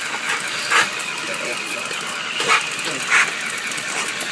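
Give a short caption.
Pit bull barking a few short times.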